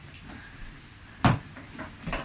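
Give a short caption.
Scattered light clicks and knocks of plastic toy train track pieces being handled and fitted together.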